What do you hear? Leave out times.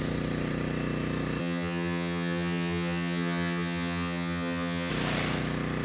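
Align T-Rex 450 XL CDE electric RC helicopter in flight: a steady drone of its rotor blades and electric motor.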